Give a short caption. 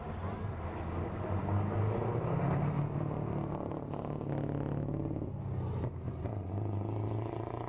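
Scania V8 truck's diesel engine revving up and easing off again and again as the tractor unit is driven hard around an open lot, its pitch rising and falling.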